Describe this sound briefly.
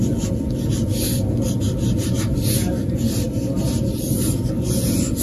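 Pencil scratching on paper in short, irregular strokes while drawing small wavy lines, stars and hearts, over a steady low hum.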